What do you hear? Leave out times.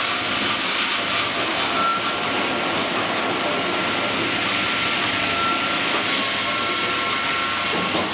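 StrojCAD D9 double-bladed circular sawmill running: a loud, steady machine din with several steady whining tones, as sawn boards are carried out on its roller conveyor.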